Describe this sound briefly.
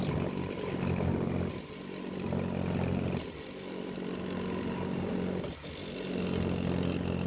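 MAKO cordless reciprocating saw with a metal-cutting blade cutting through steel nails, a screw and a 14 mm bolt.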